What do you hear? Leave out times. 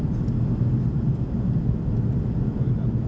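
Steady cabin noise of an Airbus A330 airliner descending on approach to land: engine and airflow noise heard from a window seat over the wing, a constant low rumble.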